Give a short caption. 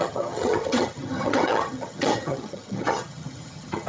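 Ground taco meat sizzling in a frying pan, with irregular clinks and scrapes of metal cookware and utensils.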